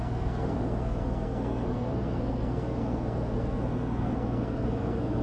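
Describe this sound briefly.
Combination sewer-cleaning (WUKO) truck running steadily, its engine driving the high-pressure water pump that feeds the jetting hose in the drain.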